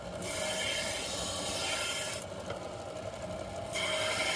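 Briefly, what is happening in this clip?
Belt grinder's electric motor running steadily, with four passes of a serrated knife blade against the moving abrasive belt.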